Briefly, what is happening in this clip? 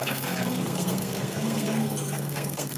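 Stick (shielded metal arc) welding on steel: the arc crackles and sizzles steadily.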